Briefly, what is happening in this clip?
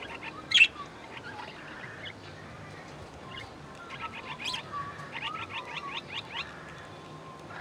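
A flock of budgerigars chattering: many overlapping chirps and warbles.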